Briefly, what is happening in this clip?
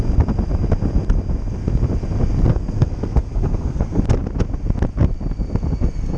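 Wind buffeting the microphone of a helmet-mounted camera on a Honda Gold Wing moving at road speed: a dense, fluttering low rumble with scattered pops and a faint steady high whine.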